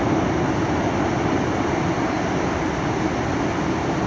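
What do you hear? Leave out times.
Sea surf.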